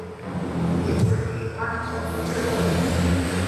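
A man singing slowly through a microphone and PA, holding long steady notes, over a steady low hum.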